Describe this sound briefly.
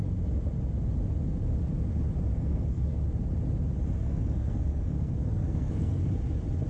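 Pitts S-1S biplane's engine and propeller running steadily, heard from inside the cockpit, with a deep low-pitched drone and no change in level.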